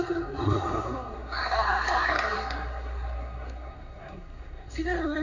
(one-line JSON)
{"title": "Linsen S. Rd., Taipei City - Protest Speech", "date": "2013-10-10 10:48:00", "description": "Processions and meetings, Binaural recordings, Sony PCM D50 + Soundman OKM II", "latitude": "25.04", "longitude": "121.52", "altitude": "12", "timezone": "Asia/Taipei"}